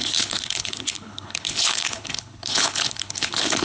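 Foil Pokémon TCG booster pack wrapper crinkling in the hands as it is torn open, in irregular bursts of crackle.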